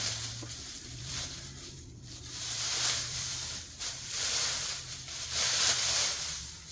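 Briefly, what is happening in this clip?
Irregular rustling and crackling of dry grass and weeds being pulled up and handled.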